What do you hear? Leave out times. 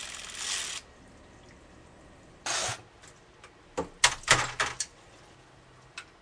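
A 1993 Ford Lightning's E4OD transmission pan being unbolted and lowered.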